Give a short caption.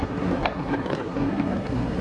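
Daytime aerial fireworks shells bursting in a rapid, continuous barrage.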